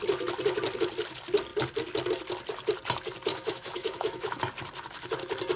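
Wire whisk beating eggs and vanilla fast in a tilted stainless steel mixing bowl, a rapid, rhythmic clatter of wire against ringing metal with a short break or two. The eggs are being whipped until light and frothy.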